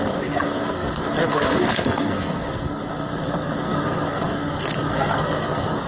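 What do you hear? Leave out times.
Shallow lake water lapping and trickling in the shallows.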